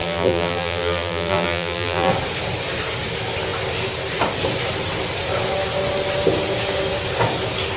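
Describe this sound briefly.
Macaroni and cheese sizzling gently in a frying pan while a wooden spatula stirs it, with irregular taps and scrapes of the spatula against the pan.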